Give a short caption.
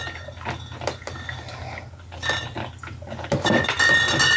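A cat scrabbling and pawing inside an empty cardboard carton: scattered scratches, taps and rustles of cardboard.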